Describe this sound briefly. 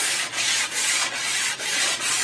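Hand-sanding the edge of a hardwood board with sandpaper.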